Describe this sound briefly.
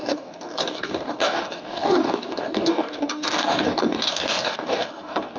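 Knocks, clicks and scraping as a solar panel's metal frame is handled and set down on aluminium roof mounting rails.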